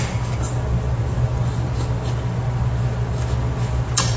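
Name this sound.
apple chewing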